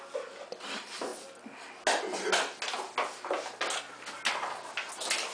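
Scuffling: irregular knocks, clatter and rustling as two people wrestle over a plastic water jug, with a sudden louder burst about two seconds in.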